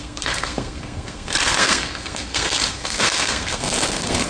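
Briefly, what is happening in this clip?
Plastic zip-top bags crinkling and rustling in faint, scattered bursts as scallions are dropped into them.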